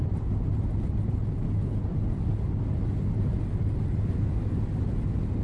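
Motorcycle riding at speed: a steady engine drone under heavy rushing wind on the microphone.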